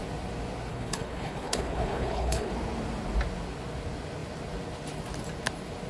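The plastic handle housing of a Ryobi 40-volt mower is being worked apart by hand. About half a dozen sharp plastic clicks and snaps come at uneven intervals over a low rumble of handling.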